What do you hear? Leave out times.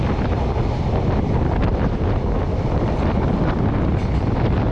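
Wind buffeting the microphone of a camera at the window of a moving train, over the steady rumble of the train running on the rails.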